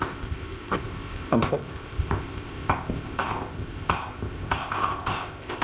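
Sharp metallic clinks and pings of a long-handled wrench working on the exhaust front-pipe studs under a Mazda Roadster, one strike every half second or so, irregular in strength.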